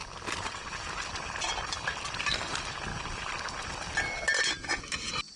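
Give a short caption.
A pot of food boiling hard over a wood campfire, bubbling and crackling while a wooden spoon stirs it and knocks against the aluminium pot.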